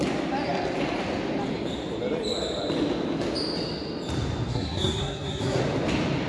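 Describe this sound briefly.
A basketball bouncing on a gym floor and sneakers squeaking in short chirps as players move, over indistinct shouting and chatter echoing in a large hall.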